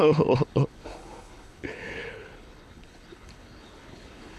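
A man's voice calls out loudly for about a second at the start. About one and a half seconds in comes a short breathy hiss, and then only faint open-air background remains.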